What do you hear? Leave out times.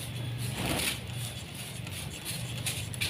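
Handheld trigger spray bottle squirting water onto caged birds to bathe them: several short, quiet spritzes at irregular intervals.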